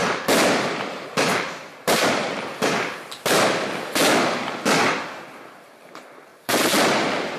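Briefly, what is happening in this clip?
Celtic Fireworks 'Disco Balls' 19-shot barrage cake firing.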